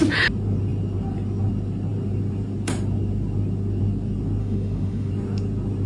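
A steady low hum with a few even overtones, and a single sharp click about two and a half seconds in. A short noisy burst ends in the first half-second.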